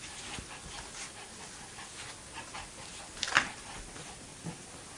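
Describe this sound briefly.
Small terrier dog panting and sniffing in short, irregular puffs.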